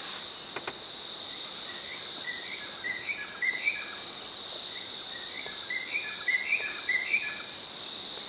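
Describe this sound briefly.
Steady, cricket-like chorus of insects.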